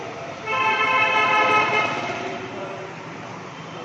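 A horn sounding one steady, loud blast of about a second and a half, starting just under a second in and then fading, over a steady low background rumble.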